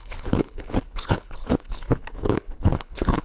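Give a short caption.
Crushed ice being bitten and chewed.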